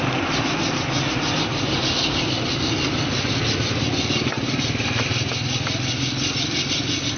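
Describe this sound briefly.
A metal scraper and a perforated sieve scrape and rake through hot roasting sand in a metal pan, the sand rasping in quick repeated strokes as the roasted chickpeas are sifted out.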